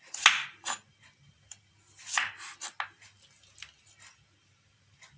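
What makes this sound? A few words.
knife chopping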